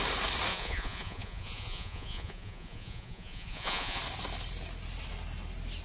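Handfuls of dry, sandy soil scooped and poured into a cut-open plastic rice packet used as a pot, a rustling hiss of soil against the packet. It comes in two spells: one at the start lasting over a second, and a shorter one about three and a half seconds in.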